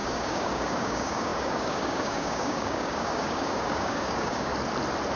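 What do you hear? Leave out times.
Shallow mountain stream running over a gravel bed: a steady, even rush of water.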